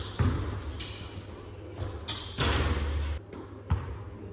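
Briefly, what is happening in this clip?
Indoor basketball game: the ball bouncing on the court and sneakers squeaking on the floor, echoing in a large sports hall.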